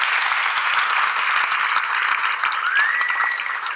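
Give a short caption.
Audience applauding, slowly fading.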